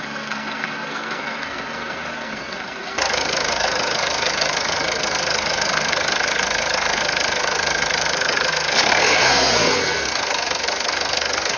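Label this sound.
diesel engine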